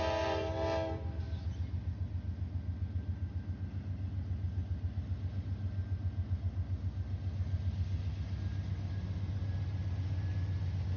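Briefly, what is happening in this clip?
CSX diesel freight locomotives passing close by, their engines running with a steady low rumble.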